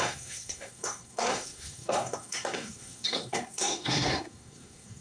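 Metal spatula knocking and scraping against a stainless steel kadhai while stirring a thick masala paste, irregular clinks about every half second. They stop about four seconds in.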